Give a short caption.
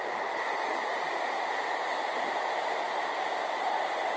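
Steady outdoor ambience on a forest trail: an even rushing hiss with a steady high hum in it and a few faint, very high chirps.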